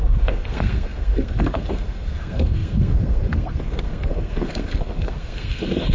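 Wind buffeting the microphone and water slapping against a fishing kayak's hull, with many small irregular clicks and knocks. The rumble grows louder near the end.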